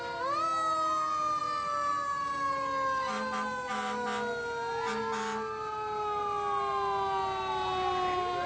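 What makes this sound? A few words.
fire truck siren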